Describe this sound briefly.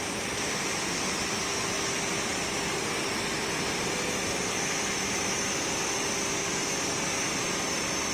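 A CNC diamond grinding machine for car glass running.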